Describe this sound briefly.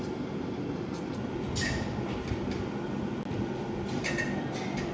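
Café room sound: a steady low machine hum with a few short hisses and light clinks from work at the espresso counter.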